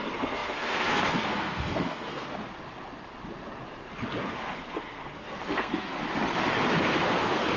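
Ocean surf breaking and washing up a beach. It swells briefly about half a second in and again in a longer rush in the second half.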